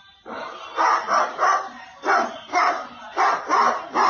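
About eight short, loud barks in quick runs of two or three, starting about half a second in.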